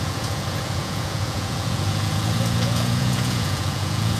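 Suzuki rock crawler's engine running at low revs, working harder from about halfway through as the vehicle crawls up and over a boulder.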